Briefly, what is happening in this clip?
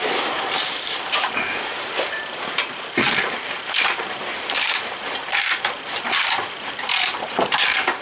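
Hand ratchet wrench clicking in repeated strokes as bolts on a garden tractor's differential housing are turned.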